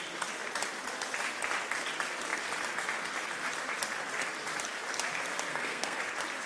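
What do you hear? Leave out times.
Audience applauding.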